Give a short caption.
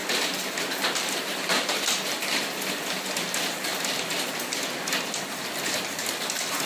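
Rain falling on a sunroom's glass roof panels, heard from inside the room: a steady hiss thick with sharp individual drop impacts.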